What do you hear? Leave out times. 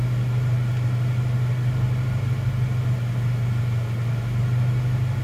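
Boosted car engine idling steadily at about 1,000 rpm, a constant low hum with no changes in speed, heard from inside the cabin. The engine is mid-tune and running smoothly at idle.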